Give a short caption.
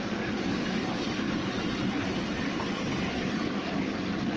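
Steady rush of water flowing through a trout hatchery trough, a continuous even noise with no distinct events.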